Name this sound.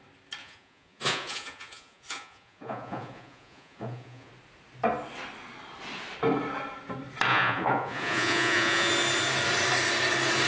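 table saw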